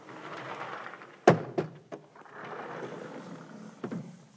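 Felt eraser rubbing across a chalkboard in long strokes, with a sharp knock about one and a half seconds in and a smaller knock near the end.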